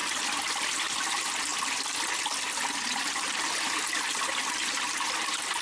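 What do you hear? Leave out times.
Small forest stream flowing steadily over stones under a small stone bridge, the water sound carrying a slight reverberation from the stone structure.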